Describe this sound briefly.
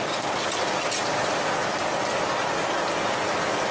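Shredded potato cakes sizzling steadily on a flat metal griddle tray.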